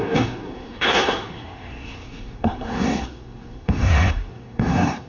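Short scrapes and rubs of a large kitchen butcher knife being picked up and handled over a cardboard box, with a sharp click about two and a half seconds in.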